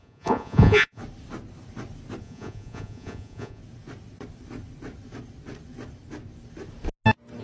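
Inkjet printer printing, its print head shuttling with an even run of short strokes about four times a second as a sheet feeds out. A brief loud burst comes about half a second in, and a sharp knock near the end.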